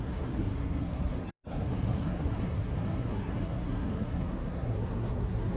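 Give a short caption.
Steady, loud rush of Niagara Falls' falling water, mixed with wind on the microphone.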